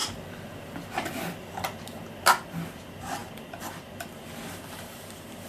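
Metal palette knife scraping and scratching through plaster in a few short strokes as it is peeled back, the loudest stroke about two seconds in, followed by a few faint ticks.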